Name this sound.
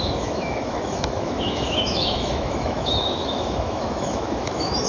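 bird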